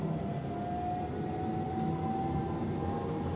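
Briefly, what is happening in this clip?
City bus sitting at a stop with a steady low hum.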